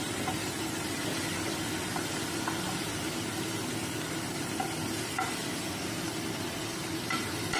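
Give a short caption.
Food sizzling steadily as it fries in hot oil in a nonstick frying pan, stirred and turned with a steel spoon.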